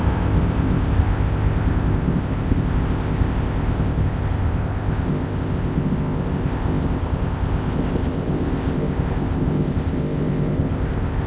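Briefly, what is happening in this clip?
Steady low rumble of wind on the microphone mixed with street traffic noise.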